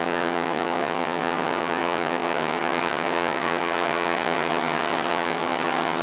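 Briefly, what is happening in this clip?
Ocean surf washing onto a sandy beach: a steady, unbroken rush of breaking waves.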